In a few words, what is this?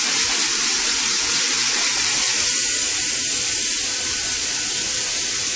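model train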